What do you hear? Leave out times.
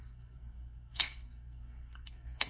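A Purvis Blades Progeny folding knife, freshly reassembled, being worked open and shut.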